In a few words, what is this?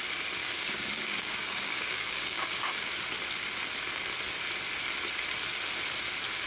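frying steak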